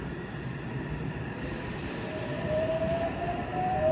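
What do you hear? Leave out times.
A 3000S subway train's Mitsubishi IGBT-VVVF inverter and traction motors whining as the train accelerates away from a station, heard inside the car.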